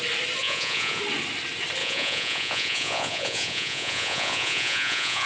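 Chopped garlic and radhuni seeds sizzling steadily in hot oil in a steel kadai. A few light clinks come from a metal slotted spoon stirring against the pan about two and a half seconds in.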